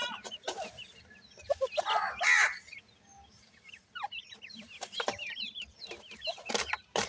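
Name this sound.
francolin chicks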